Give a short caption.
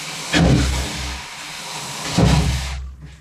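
A chair knocking and scraping across the floor as it is moved.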